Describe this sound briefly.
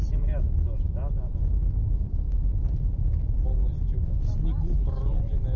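Steady low rumble inside the cabin of a Honda Pilot driving on a snow-covered road: engine and tyre noise. Faint talk can be heard at times.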